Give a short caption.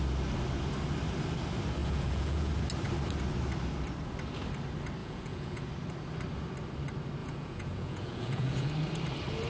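A 1977 Plymouth Fury's engine idling steadily as a low hum, with the car standing still.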